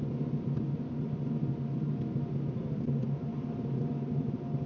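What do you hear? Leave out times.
Kobelco SK75SR excavator's diesel engine running steadily.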